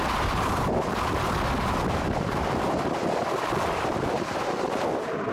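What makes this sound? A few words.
wind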